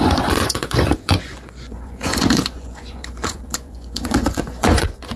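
Knife blade slicing through packing tape along the seams of a cardboard box: a series of short, uneven rasping cuts and scrapes on the cardboard.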